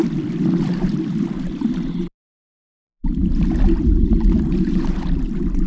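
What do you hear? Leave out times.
Underwater ambient noise heard through a submerged camera.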